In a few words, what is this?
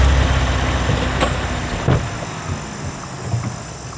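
van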